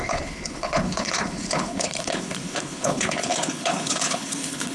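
Key turning and rattling in an old, rusty rim lock on a metal door: a quick, irregular run of metallic clicks and knocks, some ringing briefly.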